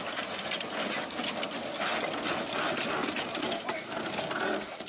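Handcar running along a miniature railroad track: a steady, rattling mechanical clatter of wheels and moving parts, made of many sharp clicks.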